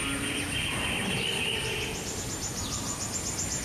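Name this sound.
insect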